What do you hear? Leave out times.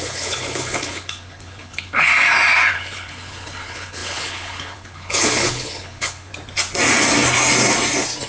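Slurping of rice noodles and broth, in several short bursts.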